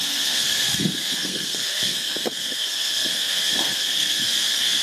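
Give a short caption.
A steady, high-pitched insect chorus, with scattered soft knocks and rustles from footsteps and handling.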